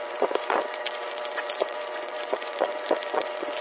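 Close-up chewing of crisp peeled apple: a few short crunches, the loudest about three-quarters of a second in, with softer ones later.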